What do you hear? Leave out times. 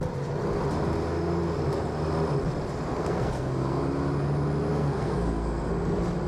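Dennis Trident double-decker bus heard from inside the passenger saloon while under way: the diesel engine and driveline running steadily, their pitch stepping up and down several times, over constant road and body noise.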